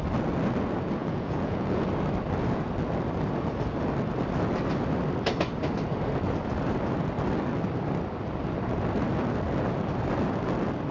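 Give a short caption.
Diesel-hauled passenger train running, heard from an open coach doorway: a steady loud rumble of wheels on the track mixed with wind on the microphone.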